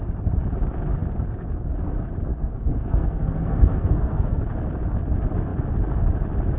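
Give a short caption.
Steady low background rumble with a few faint clicks.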